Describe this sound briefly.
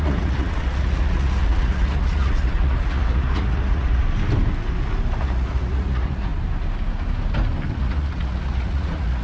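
Diesel lorry engines: first a deep low rumble as a lorry pulls away round the bend.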